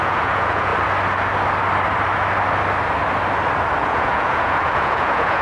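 Steady wash of distant city traffic noise, an even rumble and hiss with no distinct events.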